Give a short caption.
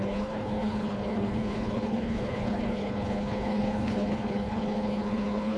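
Snowmobile engine running steadily at trail speed, heard from the rider's seat, its pitch rising with the throttle and easing back several times.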